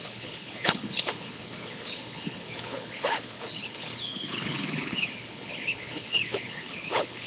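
Saddle girth being cinched on a horse: several sharp clicks of the metal tack hardware scattered through, with a low rumbling sound about halfway through.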